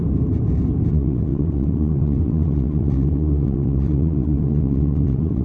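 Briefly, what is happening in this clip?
Steady low rumble of an Airbus A330's jet engines and airflow heard from inside the passenger cabin, holding an even level without rising or falling.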